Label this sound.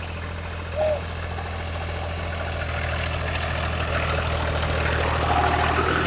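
tractor engine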